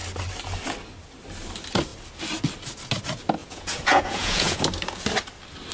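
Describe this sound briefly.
Cat litter box being cleaned: clay litter granules scraping and rattling against the plastic tray.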